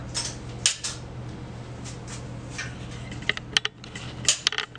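AR-15 being worked by hand: sharp metallic clicks and clacks of the charging handle and bolt carrier group as the action is cycled and the bolt is let forward, stopping short on the round in a failure to chamber. The sharpest clack comes just under a second in, and two quick runs of clicks follow in the second half.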